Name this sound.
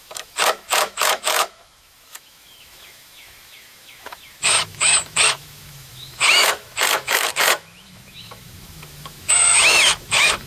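impact driver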